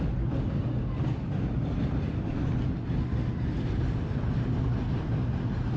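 Steady low rumble of running machinery, with a constant hum under a dense noisy haze.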